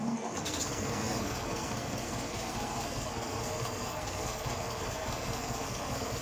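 International 745 XL tractor's four-cylinder diesel engine running steadily just after a cold start at −20 °C. It cuts in abruptly and cuts off suddenly near the end.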